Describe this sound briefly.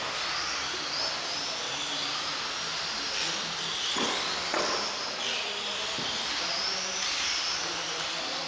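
Several Tamiya TT-01 electric radio-controlled touring cars racing, their motors and gears whining and rising and falling in pitch as they speed up and brake, with a few sharp knocks along the way.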